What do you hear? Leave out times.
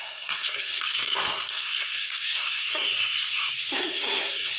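Aloo paratha frying in ghee on a hot tawa: a steady sizzle. A few sharp knocks and scrapes of a spatula on the tawa come through it.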